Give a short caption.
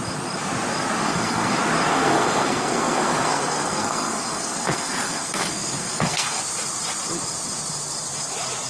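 Insects chirping steadily in a fast, even pulse, with a few sharp knocks on steel roof panels as a person moves about and sits down on them.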